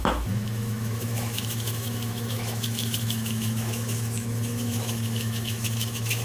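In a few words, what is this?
toothbrush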